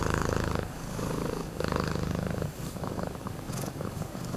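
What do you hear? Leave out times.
Domestic cat purring steadily.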